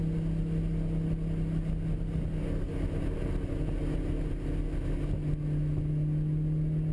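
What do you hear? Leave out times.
Nissan 300ZX Z32 twin-turbo V6 at speed, heard from inside the cabin.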